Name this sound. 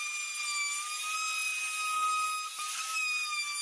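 jigsaw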